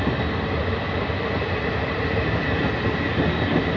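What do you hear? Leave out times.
Trenitalia regional passenger train's coaches rolling past on the track, wheels running on the rails.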